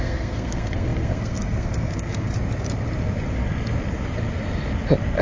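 Wind rumbling steadily on the microphone, with a few faint ticks and, near the end, a few short higher-pitched sounds.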